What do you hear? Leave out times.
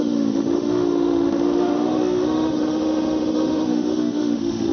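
125 cc dirt bike engine running under load while riding over rough field ground, the revs rising and falling continuously with the throttle. It is heard close up from the handlebars.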